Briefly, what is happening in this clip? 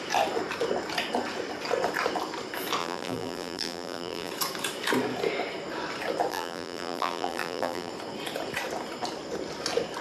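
A Labrador retriever chewing and crunching food.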